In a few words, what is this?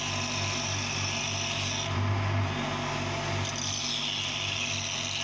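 angle grinder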